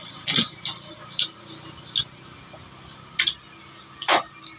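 A few short, light clicks and crinkles, about six over five seconds with a louder one just past four seconds, from small food packets and snacks being handled and eaten.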